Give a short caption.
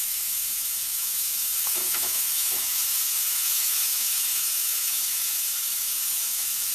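Beef and carrot sizzling over high heat in a heavy, thick frying pan: a steady frying hiss.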